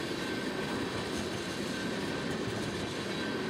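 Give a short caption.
Tank cars of a freight train, an oil train, rolling past close by: steel wheels on the rails making a steady rumble.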